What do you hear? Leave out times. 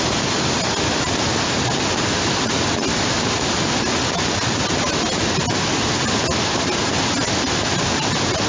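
Heavy rain falling steadily onto a flooded path: a dense, even hiss.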